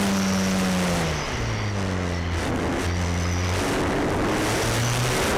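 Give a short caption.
ParkZone T-28D RC plane's E-flite Power 10 brushless electric motor and propeller whining with a steady pitch and wind rush, heard from the plane itself.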